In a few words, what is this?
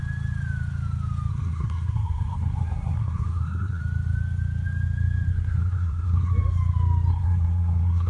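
siren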